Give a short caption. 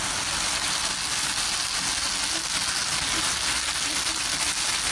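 Mala skewers of meat and mushrooms sizzling on a hot electric grill pan.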